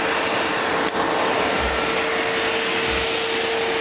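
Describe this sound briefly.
Hoover Platinum Collection Cyclonic bagless upright vacuum cleaner running with a steady motor whine.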